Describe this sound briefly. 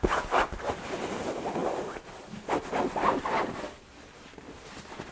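Fingernails scratching and rubbing the fabric cover of a cushion in quick, continuous strokes.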